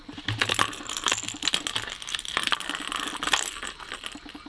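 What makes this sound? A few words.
cat toy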